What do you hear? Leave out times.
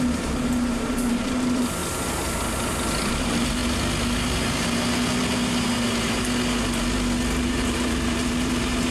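A Scania Omnicity N230UD double-decker bus heard from inside the passenger saloon while driving, its nine-litre five-cylinder diesel and driveline running under a steady rumble of road noise. A steady whine runs over it, sinking slightly in pitch and wavering.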